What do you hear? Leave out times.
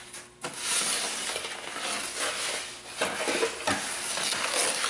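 A spoon stirring and scraping dry bath-salt granules (Epsom salt, sea salt and baking soda) around a large pan. It comes as a gritty hiss in several long strokes with brief pauses between them.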